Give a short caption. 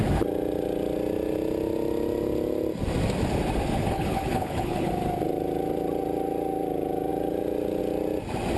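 Go-kart engine running hard through laps, heard from on board the kart.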